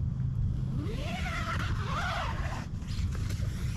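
Nylon tent fabric and gear rustling as someone reaches into a backpacking tent: a rustle of about two seconds, starting about a second in, with a rising and falling note through it.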